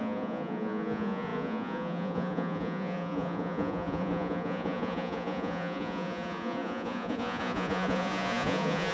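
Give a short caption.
Supercharged Holden VX Commodore engine held at high revs through a burnout, with the spinning rear tyres hissing on the pad.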